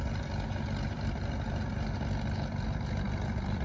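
1966 Cessna 310K's two six-cylinder piston engines running at low power as the twin taxis on the ramp, a steady low drone.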